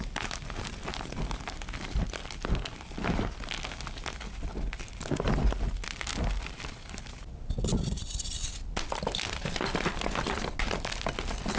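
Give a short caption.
Dyed gym chalk blocks being squeezed and crumbled in bare hands, giving dense, dry, crunchy crackling with many sharp snaps as the blocks break and the powder crumbles, sped up to double speed.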